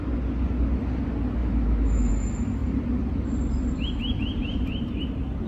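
Outdoor ambience: a steady low rumble of distant road traffic, with small birds calling over it. There are a couple of thin high whistles in the first half and a quick run of six rising chirps about four seconds in.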